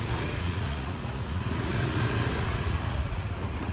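Motor scooter engine running at low speed close ahead, a steady low hum that grows a little louder around the middle.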